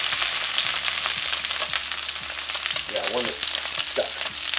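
Cubed potatoes sizzling and splattering in hot olive oil and butter in a cast iron skillet, with a steady crackle of spitting oil, while a slotted spatula turns them over in the pan.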